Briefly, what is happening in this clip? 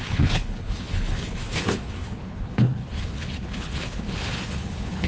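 Handling noises of parts being fitted and unpacked: scattered clicks and knocks of plastic and metal, a cardboard box slit open and its packing paper rustling, over a steady low hum.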